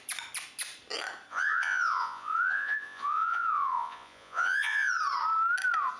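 Hyacinth macaws clucking and chattering: a quick run of sharp clicks, then about six short notes that each rise and fall in pitch.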